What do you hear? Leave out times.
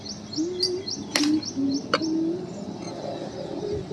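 Doves cooing in low, held notes that step between a few pitches, with small birds chirping.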